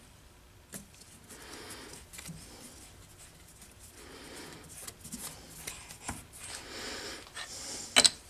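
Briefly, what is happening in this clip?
Small brass part being hand-threaded with a die in a knurled steel die holder on the lathe: irregular metal scraping and clicking.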